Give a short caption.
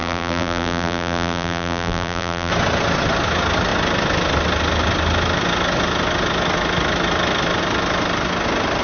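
Honda CBR1000RR's inline-four engine idling steadily through a Moriwaki aftermarket exhaust.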